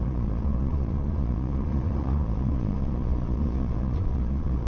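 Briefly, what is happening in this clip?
A car driving at a steady speed, heard from inside the car: an even, low rumble of engine and tyre noise on the road.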